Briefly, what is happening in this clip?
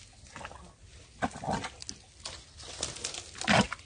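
Hands digging into wet mud at a crab burrow: scattered soft squelches and rustling of leaves.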